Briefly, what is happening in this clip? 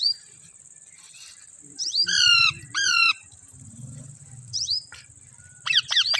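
Alexandrine parakeets calling.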